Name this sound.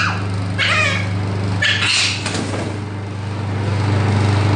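pet animals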